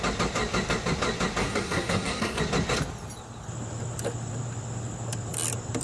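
Car engine cranking on the starter in an even rhythm of about seven strokes a second without catching: the fuel pump fuse is pulled, so cranking bleeds off the fuel pressure. The cranking stops abruptly about three seconds in, and near the end a few sharp metallic clicks come from a wrench loosening the battery's negative terminal.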